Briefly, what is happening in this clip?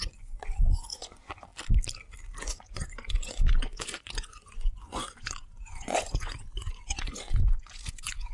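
Close-miked chewing of candy, with irregular sharp mouth clicks and a few deeper thumps.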